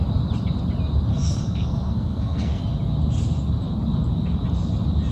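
Outdoor nature ambience: a steady high insect drone under a low rumble, with brief high bird chirps about a second in and again midway.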